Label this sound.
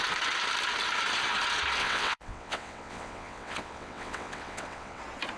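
snail shells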